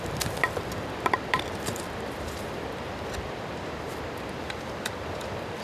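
A few sharp clicks, about four in the first two seconds, as the parts of a handmade bow-fishing arrow (shaft, line and detachable point) are handled and fitted together, over a steady outdoor hiss.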